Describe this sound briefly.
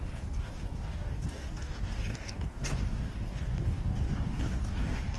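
Wind buffeting the microphone and a mountain bike's tyres rolling over a dirt trail at speed.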